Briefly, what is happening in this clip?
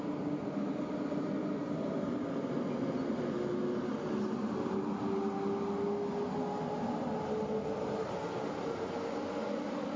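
SJ X2000 high-speed electric train running slowly alongside the platform.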